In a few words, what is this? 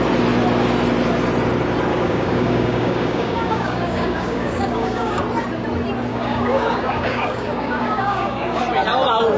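machine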